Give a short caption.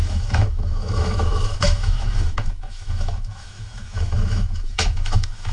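Steady low rumble with scattered sharp knocks, from a sewer inspection camera and its push cable working along a drain pipe.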